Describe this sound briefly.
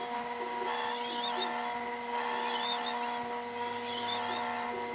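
A thin Japanese chef's knife held in a jig is ground on the motor-driven 1000-grit wheel of a sharpening machine.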